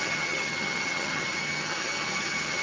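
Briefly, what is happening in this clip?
Spindle sander and shop-vacuum dust extraction running.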